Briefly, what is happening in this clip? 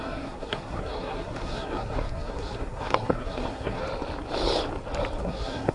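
Mountain bike rolling over a rough track: tyre noise with a low rumble, and frequent sharp clicks and rattles from the bike as it goes over bumps.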